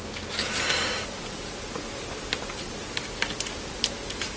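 Thin metal pry tool scraping along the edge of an Oppo A54S's glued back cover, cutting through the adhesive: a soft scrape about a second in, then scattered faint ticks and clicks.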